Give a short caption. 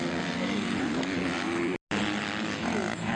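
Motocross bike engines revving hard on a dirt track, their pitch rising and falling continually as the riders accelerate and back off.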